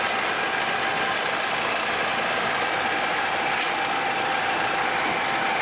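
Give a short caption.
Old open-topped touring car driving steadily along a road: an even engine drone mixed with tyre and wind noise, heard from inside the car.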